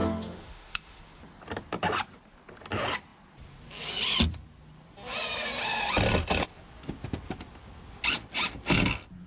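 Makita drill driving screws through a steel piano hinge into wooden boards: two short runs of the motor whine, with clicks and wooden knocks in between and a few more knocks near the end.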